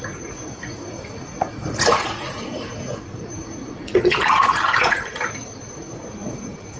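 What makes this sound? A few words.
pouring water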